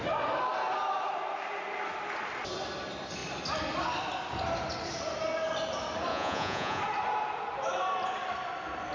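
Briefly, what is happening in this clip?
A handball bouncing on a wooden sports-hall floor amid players' shouts and calls, all echoing in the large hall.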